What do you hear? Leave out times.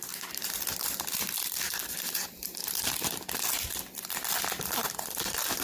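Foil wrapper of a Topps Total baseball card pack crinkling and tearing as it is opened by hand, a dense run of crackles coming in uneven bursts.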